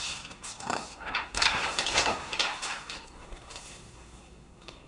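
Rustling and scraping of stiff grid-paper cards being handled and swapped, loudest a couple of seconds in and fading away after that.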